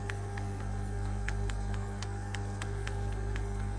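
Steady low hum of a running pump, with light, irregular ticks about three times a second.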